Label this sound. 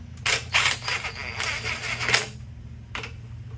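impact wrench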